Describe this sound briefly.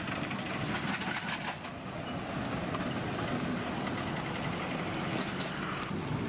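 Street traffic: motorcycles and other vehicles running past in a steady engine-and-road rumble.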